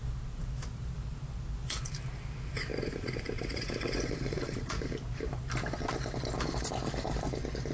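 A single sharp click about two seconds in, then a water pipe bubbling steadily as it is drawn on from about three seconds in, with a few more small clicks.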